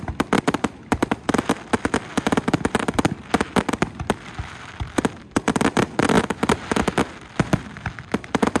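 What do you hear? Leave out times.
Aerial firework display.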